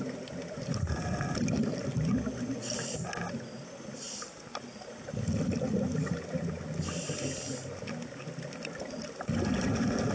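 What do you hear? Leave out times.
Scuba diver breathing through a regulator underwater.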